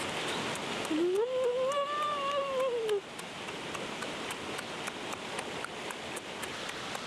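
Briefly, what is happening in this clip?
Steady rush of stream water.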